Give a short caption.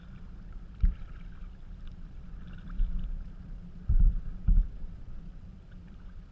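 Water lapping and splashing around a kayak on choppy water.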